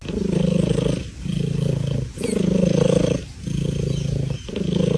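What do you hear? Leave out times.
Domestic cat purring close to the microphone, loud enough to be likened to an engine running.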